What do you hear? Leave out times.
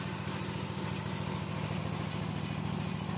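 Large vertical band sawmill running steadily as short logs are pushed through the blade: a constant low machine drone with the noise of the blade cutting wood over it.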